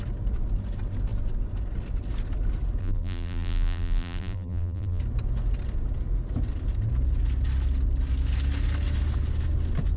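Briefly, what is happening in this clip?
A car on the move: a low, steady rumble of engine and road noise.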